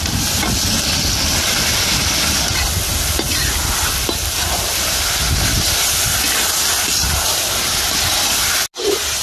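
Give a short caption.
Pre-sautéed country chicken pieces frying in hot oil with onion, garlic and ginger, sizzling steadily while being stirred, with scattered scrapes and clicks of the stirring utensil against the pan.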